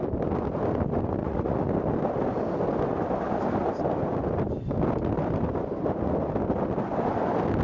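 Strong wind buffeting the microphone: a loud, steady rushing rumble, briefly easing just before four and a half seconds in.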